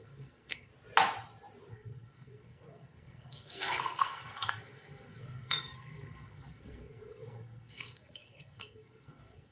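Water poured from a steel tumbler into a plastic bowl of wheat flour and milk, splashing onto the flour, with a louder stretch of pouring about three to four seconds in. A sharp knock near a second in and a few light clicks later.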